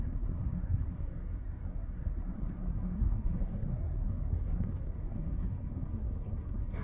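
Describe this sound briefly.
Steady low rumble of a moving vehicle's engine and tyres on a paved road, heard from inside the cab.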